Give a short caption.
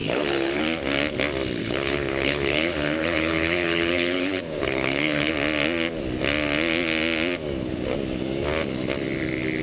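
Pit bike engine racing on a dirt motocross track, heard from the rider's helmet: the revs climb and drop back again and again as the rider accelerates, shifts and rolls off the throttle for corners.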